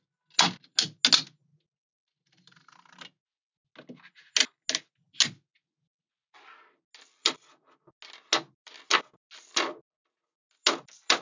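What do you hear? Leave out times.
Small magnetic balls clicking and snapping together as blocks of them are handled and placed.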